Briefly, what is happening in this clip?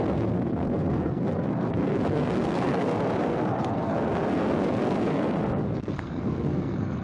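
Wind buffeting the microphone of a camera on a paraglider in flight: a loud, rushing roar that swells and eases.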